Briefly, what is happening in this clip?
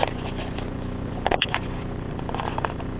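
Steady low hum of recording noise with a few sharp clicks and rustles of handling.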